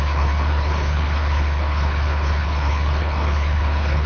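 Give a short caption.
Komatsu D60P bulldozer's diesel engine running steadily with a deep hum and a thin steady whine above it.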